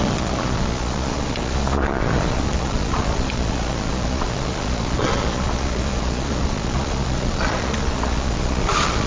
Berlin: Vermessungspunkt Friedel- / Pflügerstraße - Klangvermessung Kreuzkölln ::: 25.04.2012 ::: 01:59
25 April 2012, ~02:00